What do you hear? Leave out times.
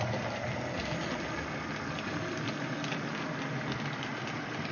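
Rivarossi H0-scale Pt 3/6 steam tank locomotive model running on Märklin M-track.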